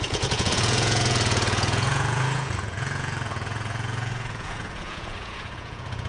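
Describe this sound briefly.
Suzuki GN125H motorcycle's single-cylinder four-stroke engine running steadily, with an even stream of firing pulses.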